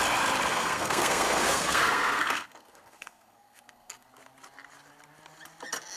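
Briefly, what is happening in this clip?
Go-kart engine revving up and down.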